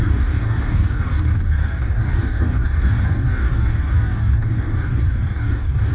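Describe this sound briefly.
Yamaha Ténéré adventure motorcycle cruising at a steady road speed: a steady engine and road rumble mixed with wind noise on the microphone.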